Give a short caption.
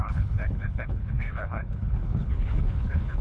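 Wind buffeting the microphone in a steady low rumble.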